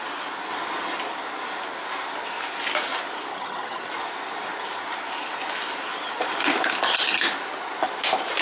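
Silicone spatula pressing and folding soft cocoa butter-cookie dough against a glass bowl: faint squishing, with a few sharper scrapes and taps in the second half as the dough is scooped out.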